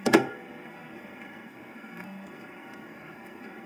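A single sharp click about a third of a second in as the CB transmitter is keyed into the four-pill base amplifier, then a steady low hiss while it stays keyed.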